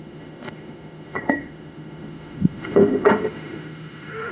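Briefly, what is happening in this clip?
House fly buzzing in short bursts, mixed with a few sharp taps.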